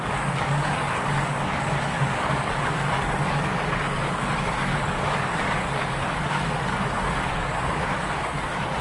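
HO-scale Roco electric locomotive and passenger coaches running on track: a steady whir of the small motor and wheels rolling over the rails.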